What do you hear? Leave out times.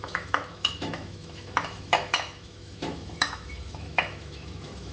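Wooden spoon tapping and scraping chopped onion out of a plastic bowl into a stainless steel pot.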